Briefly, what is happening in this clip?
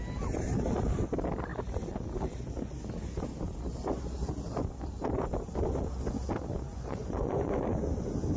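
Speedboat outboard motor running under way with wind buffeting the microphone and rushing wake water, in gusts.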